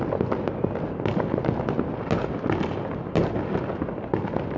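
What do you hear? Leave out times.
Fireworks display.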